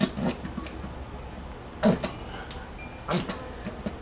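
Plastic squeeze bottle of barbecue sauce being squirted onto ribs in several short, sputtering squirts with air spitting through the nozzle.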